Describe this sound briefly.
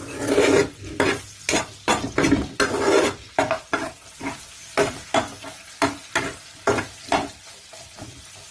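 A cooking utensil stirring, scraping and knocking against a pan while ingredients sauté in hot oil, with a steady sizzle underneath.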